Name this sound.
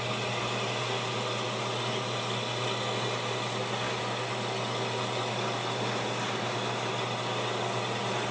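welding positioner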